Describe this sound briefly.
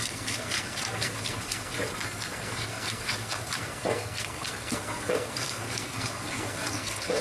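Tap water running and splashing over a parrotfish while its scales are scraped off with a wooden-handled fish scaler, in many quick short scraping strokes.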